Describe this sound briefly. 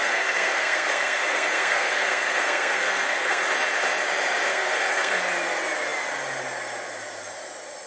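SRD drill sharpener's electric motor and cup grinding wheel running steadily, grinding the web of a drill bit to form a split point.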